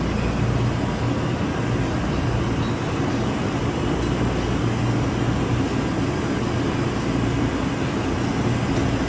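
Steady low rumble and hum of the Plane Train, an automated people-mover train, heard from inside the car as it runs along its guideway.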